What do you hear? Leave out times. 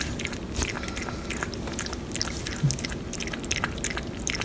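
Chihuahua puppy lapping water from a stainless steel bowl.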